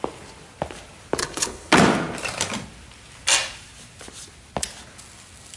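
A wooden case set down on a stone counter with a solid thunk about one and a half seconds in, among scattered clicks and knocks, followed by a short swish about a second and a half later, in a small, echoing room.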